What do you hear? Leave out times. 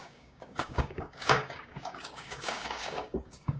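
Trading cards and their pack wrappers being handled: scattered clicks and taps.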